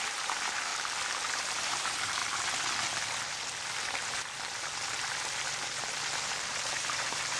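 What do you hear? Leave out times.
Seasoned river fish deep-frying in hot cooking oil: a loud, steady sizzle with a fine crackle of spattering oil.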